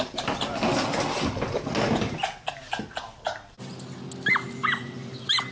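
Knocking and scraping clatter, then a dog yelping: four short, high-pitched cries in about a second and a half near the end.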